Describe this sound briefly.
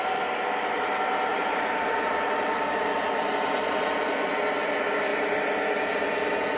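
O gauge model diesel locomotive with coal hoppers running on track, a steady mechanical whir and rumble of its motor and wheels that grows gradually louder as it approaches.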